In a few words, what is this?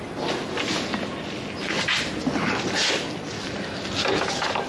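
scooter engine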